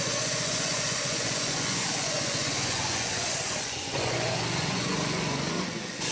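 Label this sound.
motorcycle engine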